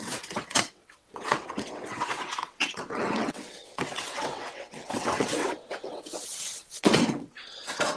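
A corrugated plastic sign being cut with a utility knife and handled: irregular scraping and rustling of the plastic.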